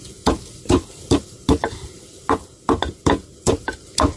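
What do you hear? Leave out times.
Wooden pestle pounding in a wooden mortar, crushing roasted tomatoes and greens for chutney.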